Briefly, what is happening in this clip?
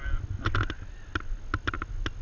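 Footsteps scuffing and crunching on a dry dirt trail as people walk slowly, with irregular sharp clicks and scrapes. Wind rumbles on the camera microphone throughout.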